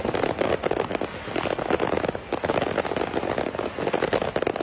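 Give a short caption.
A truckload of fireworks set off by a crash, going off all at once: a continuous barrage of bangs and crackling with no break.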